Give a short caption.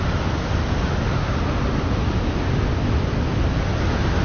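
Wind rushing over the microphone of a camera carried in wingsuit flight: a loud, steady, deep rush of airflow buffeting at flight speed.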